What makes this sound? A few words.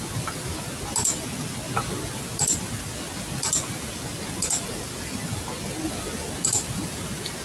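computer mouse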